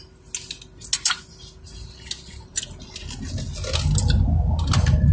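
Scattered sharp clicks and crinkles of a paper-wrapped taco being handled, then a low car rumble building from about three and a half seconds in.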